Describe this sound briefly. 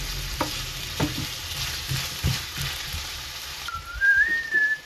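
Bacon and onion sizzling in a non-stick frying pan while a wooden spatula stirs and knocks against the pan.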